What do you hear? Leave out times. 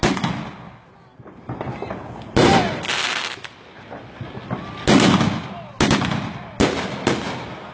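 Aerial firework shells bursting overhead: about nine sharp booms at irregular spacing, each trailing an echo.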